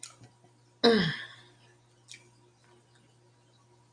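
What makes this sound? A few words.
burp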